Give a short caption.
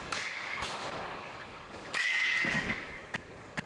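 A string of sharp cracks and clicks.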